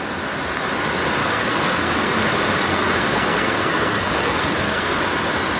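Steady whoosh of an Atwood RV furnace's blower fan running, with a low hum under it, growing a little louder about a second in.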